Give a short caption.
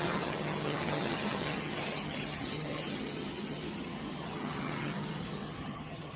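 Steady rushing wind and road noise while riding along a street.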